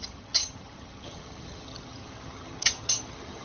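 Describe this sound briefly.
Plastic toy Zyudenchi battery clicking as its mechanism is worked by hand, the picture in its window changing.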